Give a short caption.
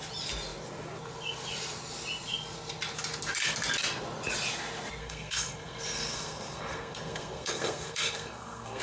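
Hands handling thin aluminium foil and small parts on a wooden table: foil rustling and crinkling as it is smoothed and folded, with scattered sharp clicks and taps, a couple of low thuds, and a few short high chirps.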